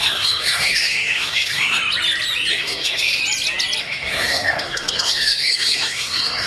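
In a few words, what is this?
songbird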